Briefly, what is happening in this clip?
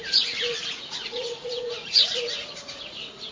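Small birds chirping steadily.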